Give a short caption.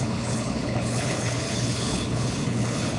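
Hose-fed industrial steam iron pressing wool suit trousers.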